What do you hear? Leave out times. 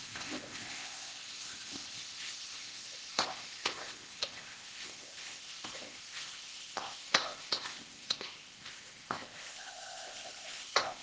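Minced pork sizzling in a hot wok while a metal spatula stirs and tosses it. Irregular sharp clacks and scrapes of the spatula against the wok run over a steady frying hiss.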